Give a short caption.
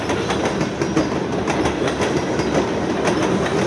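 Freight cars of a passing train, boxcars and tank cars, rolling by with their steel wheels clicking and clattering steadily over the rails.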